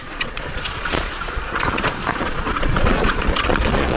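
Mountain bike rolling down a dry dirt trail: tyres running over dirt and roots, with many small clicks and knocks from the chain and frame rattling, over a low wind rumble on the action camera's microphone.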